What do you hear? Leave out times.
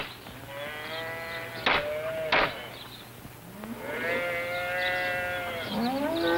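Cattle bawling.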